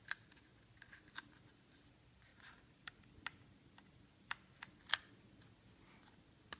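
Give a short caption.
Foam adhesive dots being picked off their plastic backing sheet: faint, scattered sharp clicks and ticks of the sheet and fingers.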